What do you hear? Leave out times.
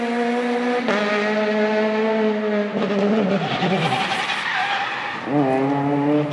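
Peugeot 208 rally car's engine at high revs, its pitch climbing and dropping again and again as the car accelerates, shifts and brakes through corners, with tyres squealing at times. The sound jumps abruptly several times where separate passes are cut together.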